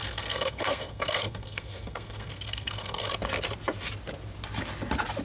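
Scissors cutting through an old paper envelope: faint snips and paper rustle, with the loudest cuts about half a second in.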